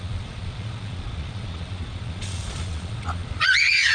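A short hiss as the pressurised elephant-toothpaste foam bursts out past a hand-held bottle cap, about two and a half seconds in, then a child's high-pitched scream near the end.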